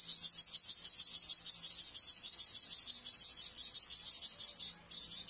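Caged flamboyan songbird singing in full voice, a long, fast, high-pitched trill of about eight notes a second. The trill breaks off briefly near the end, then starts again.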